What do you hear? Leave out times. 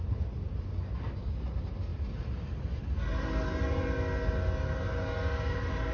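Freight train cars rolling past, a steady low rumble with wheel clatter over the rail joints.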